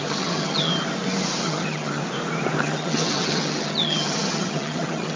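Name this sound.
bird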